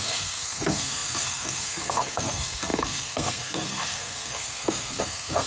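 Vegetables and olives sizzling in a metal frying pan while a spatula stirs them, with irregular scrapes and taps of the spatula against the pan over a steady frying hiss.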